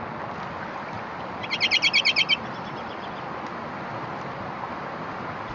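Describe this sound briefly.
Steady rush of river water.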